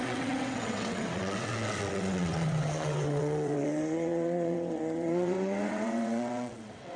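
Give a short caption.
A historic rally car's engine revving hard through the stage, its pitch climbing and dropping several times as it shifts gears and comes off the throttle for the hairpin.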